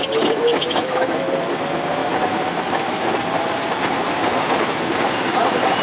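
521-series electric train running, its motor whine slowly rising in pitch as it gathers speed out of the station, with the wheels clicking over rail joints.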